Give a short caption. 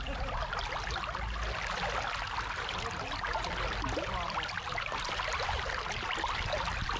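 Dunajec river water rushing: a steady, even hiss.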